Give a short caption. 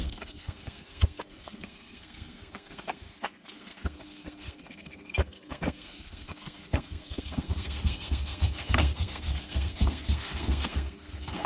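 Hand brush scrubbing an aluminium motorcycle crankcase half in a tub of cleaning liquid: quick, repeated rubbing strokes, with an occasional sharper knock of the casing being handled.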